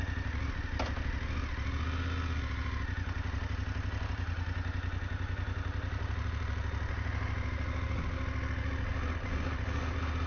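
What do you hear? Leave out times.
BMW F850GS Adventure motorcycle's parallel-twin engine idling steadily.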